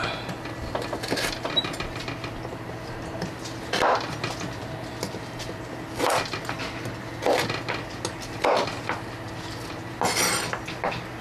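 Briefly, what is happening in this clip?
Meat cleaver chopping frozen beef fat into dice on a bamboo cutting board: sharp, irregularly spaced knocks of the blade into the wood. A faint steady low hum runs underneath.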